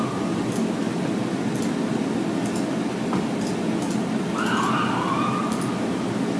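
A hamster gnawing its food inside a glass, heard as faint, scattered little clicks over a steady low room hum, with one sharper click about halfway through. A faint wavering tone, like a distant siren, comes in about two-thirds of the way through.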